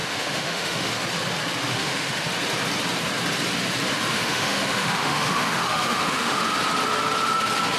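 H0 scale model train running along the layout track: a steady rolling hiss that grows louder over the last few seconds, with a faint whine rising slightly in pitch.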